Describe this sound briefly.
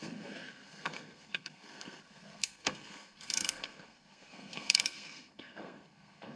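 Socket wrench with a long extension ratcheting in short runs of clicks as bolts are turned, with scattered metal tool clinks between the runs.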